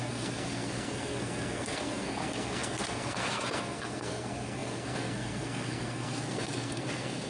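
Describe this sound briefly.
Steady low hum of a store's air handling or refrigeration.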